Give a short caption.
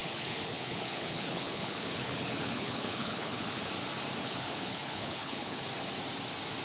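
Automatic wide belt sanding machine running: a steady, unbroken machine noise of motors and abrasive belts, with a strong high hiss over faint steady hums.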